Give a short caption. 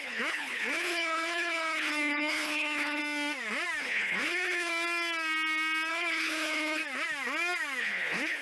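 McCulloch 850, a large vintage two-stroke chainsaw with a 32-inch bar and skip-tooth chain, cutting through a log at full throttle. Its revs sag and climb back several times.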